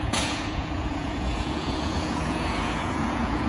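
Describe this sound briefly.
A Mercedes-Benz fire engine's diesel engine running steadily.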